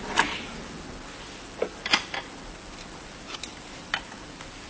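A few faint, scattered clicks and light taps, like objects being handled at a table, over quiet room tone.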